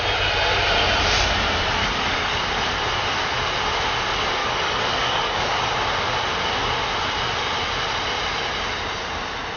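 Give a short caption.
A freight train of loaded sand hopper wagons behind a Class 66 diesel locomotive rolls past with a steady roar of wheels on rail.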